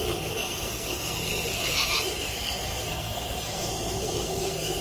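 Steady rushing of water churned up by a fountain jet in a pond, with a brief high-pitched sound about two seconds in.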